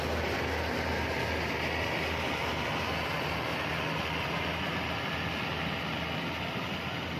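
Yanmar rice combine harvester running while it harvests and crawls on its tracks through a muddy paddy: a steady mechanical din over a low engine hum, growing slightly fainter as it moves away.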